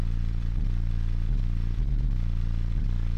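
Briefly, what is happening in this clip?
Re Audio XXX Old School 12-inch subwoofer in a car trunk playing loud, deep bass notes at high cone excursion.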